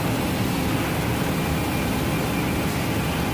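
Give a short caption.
Holztek Z63 multi-spindle cam-lock boring machine running steadily.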